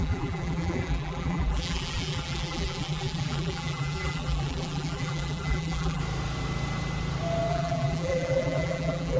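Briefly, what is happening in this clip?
R68A subway train standing at the platform with its equipment running: a steady low hum and a steady high whine.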